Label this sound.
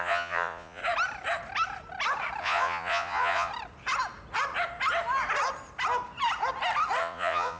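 dog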